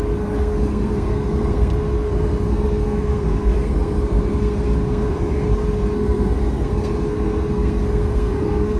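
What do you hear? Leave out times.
Steady cabin noise of a Boeing 737 MAX 8 taxiing, its CFM LEAP-1B turbofan engines running at low thrust: a constant hum with a steady tone over a low rumble, heard from a window seat over the wing.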